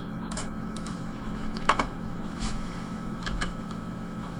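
A few faint, scattered clicks from a computer's keys and mouse buttons, over a faint steady hum.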